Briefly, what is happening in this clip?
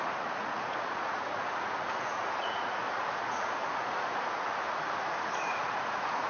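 Steady outdoor background noise with a few short, high bird chirps scattered through it.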